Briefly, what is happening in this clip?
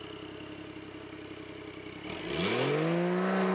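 Porsche 911 Targa flat-six breathing through an Akrapovic titanium slip-on exhaust in normal mode, heard from behind the tailpipes.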